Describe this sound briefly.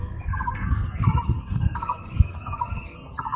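Birds calling.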